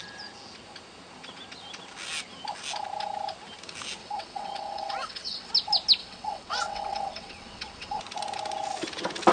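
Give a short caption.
Birdsong.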